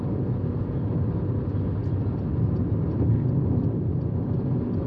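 Steady road and engine noise heard inside the cabin of a moving car, a deep even rumble with no change in speed.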